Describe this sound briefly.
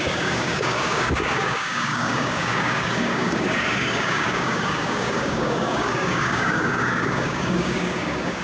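Electric hand dryer running with a loud, steady rush of air.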